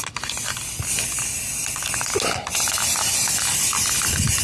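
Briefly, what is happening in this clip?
Aerosol spray-paint can hissing as white paint is sprayed onto a metal PC case side panel in long passes.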